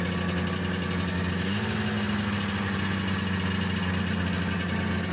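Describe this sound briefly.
1976 John Deere Liquidator 340 snowmobile's two-stroke engine idling steadily.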